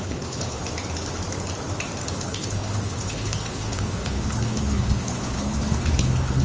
Serre, collège de Saint-Estève, Pyrénées-Orientales, France - Ambiance sous la serre d'horticulture
Preneur de son : Thierry
17 March 2011